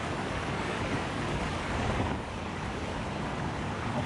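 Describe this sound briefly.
Water rushing steadily down a concrete canal spillway, an even hiss and rumble of falling, churning water.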